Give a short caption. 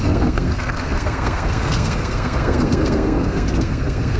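Wind rushing over the microphone as a full-suspension mountain bike rolls down a rocky dirt trail, with tyre rumble and frequent knocks and rattles from the bike over stones and roots.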